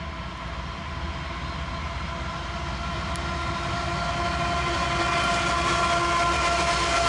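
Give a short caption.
GE ES44AC diesel-electric locomotive, with its 12-cylinder GEVO diesel engine, leading a freight train as it approaches and passes.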